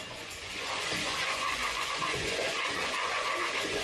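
Wooden spoon stirring a thick onion, garlic and spice paste in a steel pot, the paste sizzling as it fries. The spoon scrapes in quick, repeated strokes that start about a second in.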